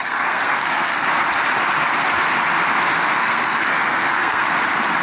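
Audience applause filling a hall, a dense steady clapping that swells in quickly at the start and holds through.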